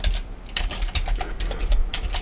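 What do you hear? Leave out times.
Computer keyboard typing.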